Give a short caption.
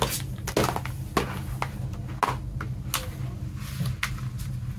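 Clear plastic sleeve crinkling as a Blu-ray case is slid out of it, mixed with sharp clicks and knocks of the hard plastic case being handled and snapped open.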